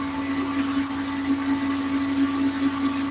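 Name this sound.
hum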